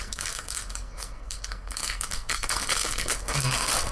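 Plastic packaging crinkling and rustling in irregular crackles as it is handled and unwrapped.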